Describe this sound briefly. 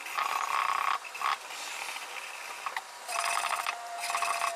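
220-grit sandpaper scratching in short, irregular strokes against the rusty metal inside a motorcycle gas tank's filler opening, scuffing the rust off around the cap.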